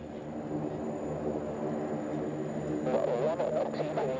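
Aircraft engine running at a steady pitch. A louder, wavering sound joins about three seconds in.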